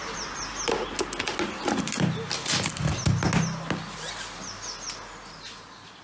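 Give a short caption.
Plastic lid being pressed down onto a mixing bowl.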